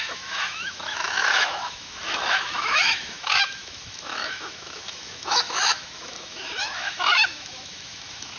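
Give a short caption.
A flock of macaws, blue-and-yellow and green-winged, squawking: many short, harsh, raucous calls in irregular bursts, several birds calling over one another.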